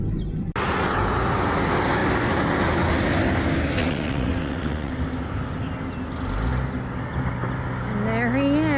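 Freightliner semi-truck pulling a loaded flatbed trailer approaches along the road, its diesel engine sound building, with a steady engine tone from about six and a half seconds in.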